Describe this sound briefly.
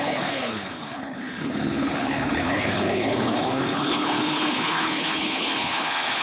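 Husqvarna XP two-stroke chainsaw running at high revs while trimming a notch in a log.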